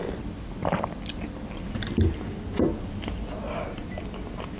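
Close-miked eating sounds: a sip from a mug, then soft chewing and mouth noises, with two sharp clicks about half a second apart a little past two seconds in.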